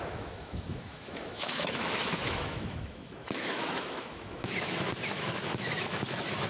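125mm cylinder firework shell with titanium salutes: a low boom at the start, a burst about one and a half seconds in, then a quick series of sharp, cracking bangs from the salute reports over the last few seconds.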